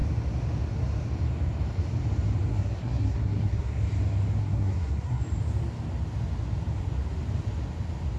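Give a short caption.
Low, steady engine rumble of a fire engine driving off along the street.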